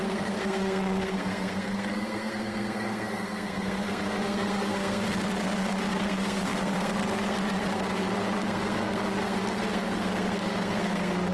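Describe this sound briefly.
A 450 quadcopter's four Multistar 2212 920kv brushless motors spinning 10x4.5 props, heard from the onboard camera.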